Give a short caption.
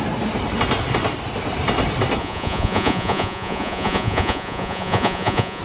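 Long container freight train hauled by an EF210 electric locomotive passing close by, its wheels clattering steadily over the rail joints with a high wheel squeal at times.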